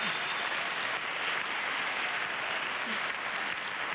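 Studio audience applauding, a steady sustained round of clapping.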